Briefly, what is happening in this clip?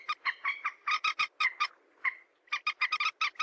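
Common moorhen calling.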